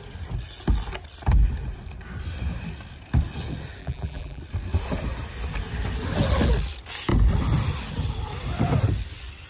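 BMX bike riding a wooden ramp: tyres rolling over the boards with a low rumble, and several thuds as the wheels land on or strike the wood, the loudest about a second in.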